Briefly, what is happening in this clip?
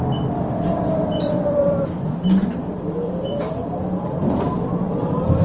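Bus drivetrain heard from inside the saloon: a whine that falls in pitch as the bus slows.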